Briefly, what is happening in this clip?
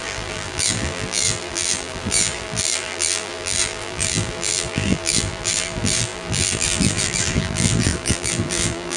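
Juvenile red-crested cardinal begging.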